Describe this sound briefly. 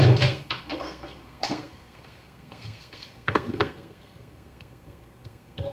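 Scattered light clicks and taps of small plastic parts being handled on a workbench.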